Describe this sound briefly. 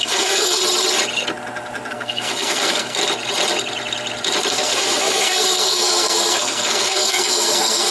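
Benchtop drill press running, its 5/8-inch bimetal hole saw cutting away the swaged collar around a wheel stud on a Willys brake drum hub so that the stud can be pressed out. The motor starts with a steady hum.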